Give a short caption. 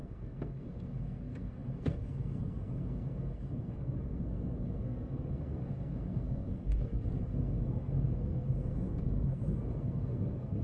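Car cabin noise while driving: a steady low rumble of engine and tyres on the road, heard from inside the car, with a couple of faint clicks.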